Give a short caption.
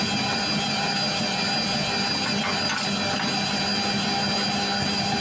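Stand mixer motor running steadily as its dough hook kneads a wet bread dough in a stainless steel bowl, played at double speed.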